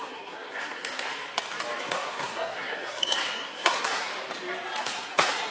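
Badminton rackets hitting a shuttlecock in a rally: three sharp hits about two seconds apart, each ringing briefly in the large hall. A brief high squeak comes between the second and third hits.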